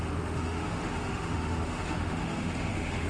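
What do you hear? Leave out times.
Farmtrac 6055 tractor's four-cylinder diesel engine running steadily, driving a tractor-mounted mini combine harvester at work.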